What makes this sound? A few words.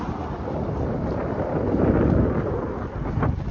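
wind noise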